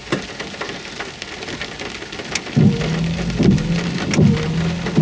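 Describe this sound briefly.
Rain setting in during a thunderstorm.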